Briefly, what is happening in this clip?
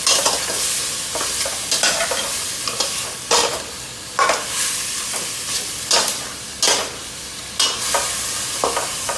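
A steel ladle stirring food in a metal pot on a portable gas stove, giving irregular sharp clinks and scrapes against the pot over a steady sizzle of the cooking food.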